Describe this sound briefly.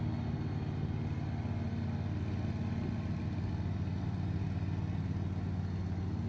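Ride-on lawn mower's engine running steadily while it mows grass.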